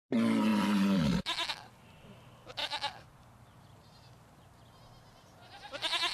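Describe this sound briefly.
A sequence of farm animal calls.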